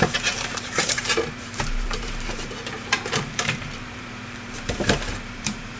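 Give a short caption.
Trading-card packs and their cardboard packaging being handled and opened by hand.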